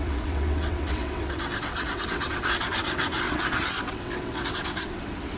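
Paper blending stump rubbing graphite into sketchbook paper, a run of quick, short, scratchy strokes through the middle.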